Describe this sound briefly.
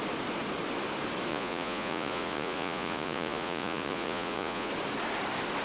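Whitewater rapids rushing steadily: an even, unbroken noise of heavy turbulent water.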